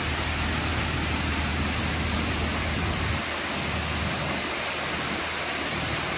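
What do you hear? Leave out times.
Water Wizard car-wash arch spraying high-pressure water, a steady loud hiss of spray with a low machinery hum underneath.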